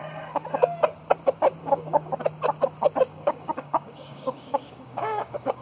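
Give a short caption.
Young roosters clucking in quick runs of short notes.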